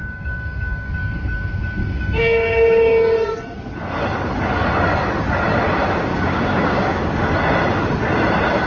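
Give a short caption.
Level-crossing warning bells ringing in a steady pulsing tone.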